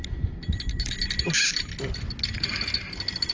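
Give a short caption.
Small bell on a fishing rod jingling in irregular bursts as a catfish takes the sucker-minnow bait and tugs the line.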